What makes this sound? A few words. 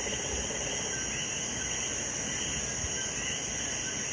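toad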